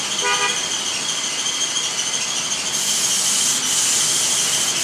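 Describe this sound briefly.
Compressed-air spray gun hissing steadily as it sprays white epoxy primer.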